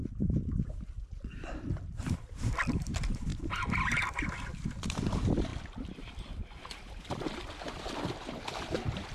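Wind buffeting the microphone, with a hooked trout splashing and thrashing at the surface close to the boat; a brief higher-pitched sound comes about three and a half seconds in.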